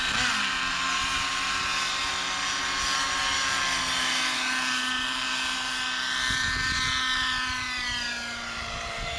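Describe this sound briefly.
600-size radio-controlled model helicopter flying aerobatics: a steady whine from its motor and spinning rotors, its pitch swooping up and down again and again through the manoeuvres.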